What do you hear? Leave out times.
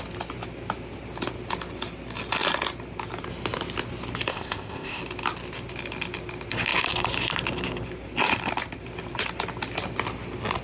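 The wrapper of a sealed trading-card pack being torn open and crinkled by hand. It comes in several short bursts of tearing and crinkling with small clicks between.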